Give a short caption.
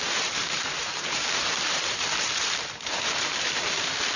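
Clear cellophane wrap crinkling and rustling as it is gathered and scrunched up by hand around a hamper basket.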